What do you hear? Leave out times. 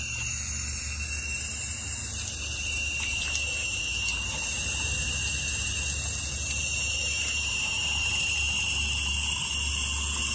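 Water spraying onto a car's bodywork, a steady hiss.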